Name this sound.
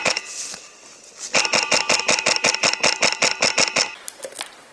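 airsoft rifle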